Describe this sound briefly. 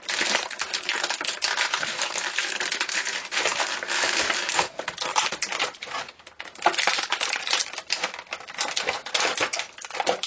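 Clear plastic toy packaging crinkling and crackling as it is squeezed and pulled apart to free the figure's parts. It goes in irregular bursts of crackles and clicks with brief pauses.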